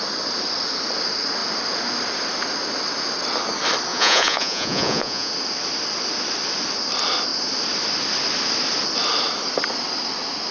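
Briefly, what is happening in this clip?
Handheld gas torch burning with a steady hiss.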